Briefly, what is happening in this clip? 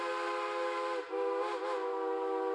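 Shay steam locomotive's chime whistle blowing a series of loud blasts, several notes sounding together. It gives two long blasts.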